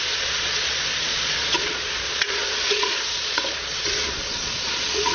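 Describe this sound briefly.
Cuttlefish pieces sizzling in hot oil in a metal pot while being stir-fried with a metal spoon, which scrapes and clinks against the pot's bottom and sides.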